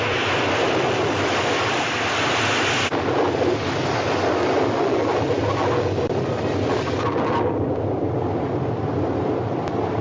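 Loud, steady rush of churning sea water surging and pouring off a ship's hull as it breaks the surface. The rush changes abruptly about two and a half seconds in and its hiss softens about seven and a half seconds in.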